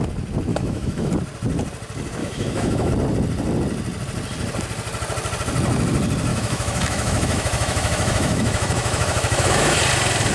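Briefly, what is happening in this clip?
Honda Forza 250 (MF13) scooter's single-cylinder engine idling steadily through its stock exhaust.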